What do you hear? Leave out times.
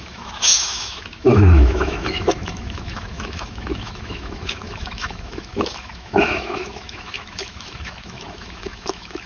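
Close-up mouth sounds of a person eating fried instant noodles.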